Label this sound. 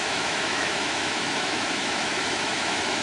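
stream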